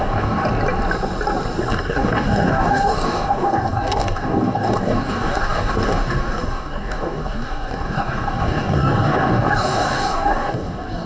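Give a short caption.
Steady, muffled water noise with gurgling bubbles, as recorded by a camera underwater on a scuba dive, with a few knocks.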